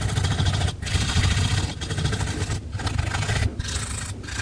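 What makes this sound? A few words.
brush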